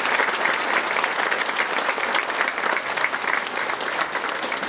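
Theatre audience applauding, a dense steady clapping that begins to thin out near the end.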